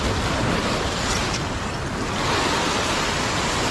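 Ocean swell surging and washing white water against a rock ledge, a steady rush, with wind rumbling on the microphone.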